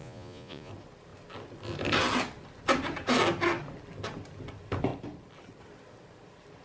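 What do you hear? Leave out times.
Plastic bath-water supply pipe fitting on a Hitachi NW-7MY washing machine being twisted and pulled out of its port.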